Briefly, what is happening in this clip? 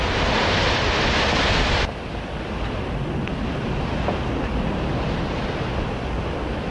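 Wind buffeting a camcorder microphone.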